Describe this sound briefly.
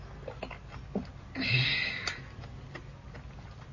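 Mouth sounds of eating a spoonful of coconut-milk dessert soup with soft jelly cubes.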